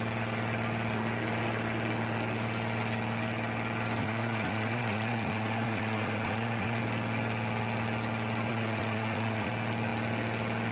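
A fishing boat's engine running steadily, a constant low drone with no change in pitch.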